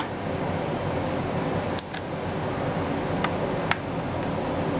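Hard plastic scale-model kit parts being handled and a small screw driven in with a screwdriver: four short sharp clicks, a second or more apart, over a steady background hum.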